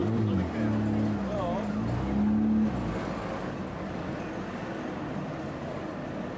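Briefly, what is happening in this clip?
A convoy of Trabant cars, their two-cylinder two-stroke engines running as the queue creeps forward.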